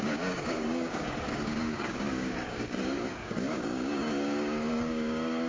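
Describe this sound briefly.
Dirt bike engine under way on a rough, rocky trail.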